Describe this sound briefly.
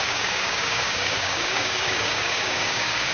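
Water from a backyard pool's boulder waterfall and spa spillover pouring and splashing into the pool, a steady rushing splash.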